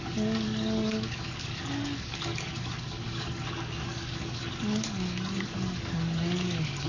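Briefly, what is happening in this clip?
A girl humming a wandering tune softly to herself in short phrases with gaps between them, over a steady low background hum and faint hiss.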